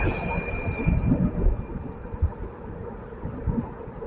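Road and wind noise from a moving vehicle: an irregular low rumble with gusty buffeting on the microphone, and a thin high whine that fades out about two seconds in.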